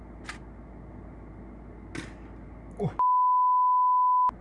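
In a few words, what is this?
censor bleep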